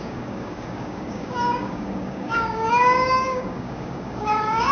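Domestic calico cat meowing three times: a short meow, then a longer one rising in pitch, then another rising meow.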